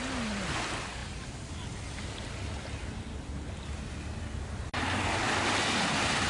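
Small waves washing onto a sandy beach. A gentle wash comes near the start; then, after a sudden break in the sound about four and a half seconds in, a louder wave rushes up the sand and fades away a couple of seconds later.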